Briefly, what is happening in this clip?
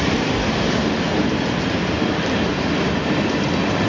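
Freight train rolling across a railway bridge: a steady noise of wagons on the rails.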